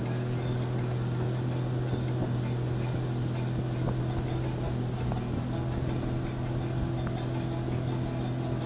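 Speedboat engine running steadily at speed, an even drone, over a constant rush of wind and water.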